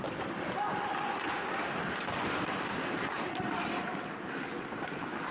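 Ice hockey play at the crease: steel skate blades scraping and carving the ice, with several sharp clacks of sticks and puck against the goalie's pads, and players' voices echoing in the rink.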